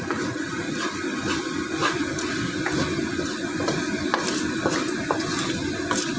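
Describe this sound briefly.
Coconut milk bubbling and sizzling as it cooks down in a pan to make latik, stirred with a wooden spatula, with frequent small pops and crackles over a steady low hum.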